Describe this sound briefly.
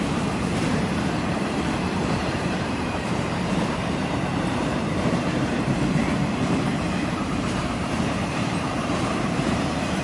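Railroad flatcars of a long passenger-and-freight train rolling past close by: a steady rumble and rattle of steel wheels on the rails.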